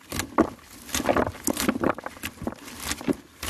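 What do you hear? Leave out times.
Peanut pods being pulled and shaken off an uprooted plant's roots, dropping and clattering irregularly into a basin, with rustling of the dry roots and vines.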